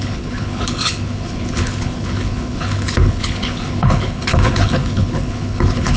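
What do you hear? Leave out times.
Kitchen knife and carving fork cutting into a crisp-skinned roast duck on a plastic cutting board: scattered clicks, knocks and scrapes.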